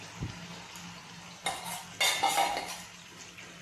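Marinated chicken being scraped out of a bowl into a pan with a spatula: a soft thud about half a second in, then a cluster of clinks and scrapes of utensil against bowl and pan, with a brief ringing, around the middle.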